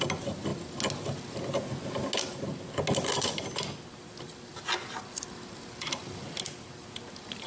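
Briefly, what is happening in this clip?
Metal lathe change gears clicking and clinking as a 64/32 compound gear is handled, fitted onto the banjo and worked into mesh by hand.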